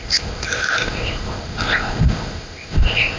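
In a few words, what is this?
wind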